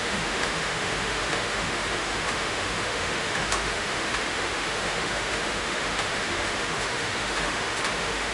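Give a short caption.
Steady rain falling, an even hiss with a few faint ticks.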